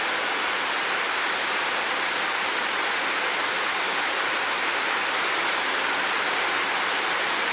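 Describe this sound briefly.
Heavy rain falling steadily, with rainwater pouring off a roof edge, an even rush of water.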